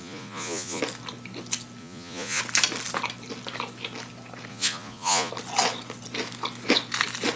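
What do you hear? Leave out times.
Close-up eating sounds of fried catfish: crunching the breaded crust and chewing, in many short crisp clicks.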